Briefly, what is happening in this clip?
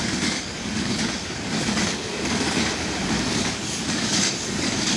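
Freight cars of a CSX manifest train rolling past.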